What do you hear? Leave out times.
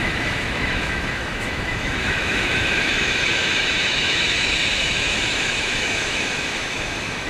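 Strong wind buffeting the microphone over surf washing on a shingle beach, a steady rushing that swells and eases in gusts.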